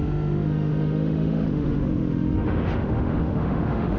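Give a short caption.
Dirt bike engine running hard under way.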